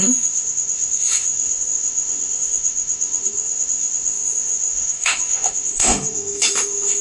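Crickets chirping steadily throughout. From about five seconds in, a metal spoon knocks against a stainless steel bowl a few times; the loudest knock, about six seconds in, leaves the bowl ringing.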